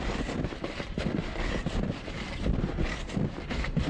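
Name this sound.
skis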